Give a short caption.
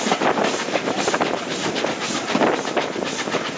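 Heritage railway train running along the line, heard from a carriage window: steady rushing noise with a fast, regular clatter of wheels on the rails.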